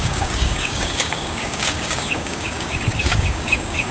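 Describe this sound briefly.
Wetland outdoor ambience.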